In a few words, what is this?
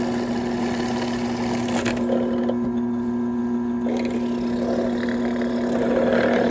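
drill press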